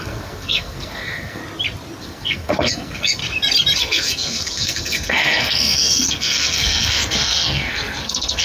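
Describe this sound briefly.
Small birds chirping in a few bursts.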